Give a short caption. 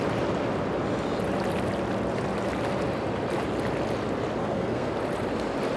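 Inlet waves and surf washing.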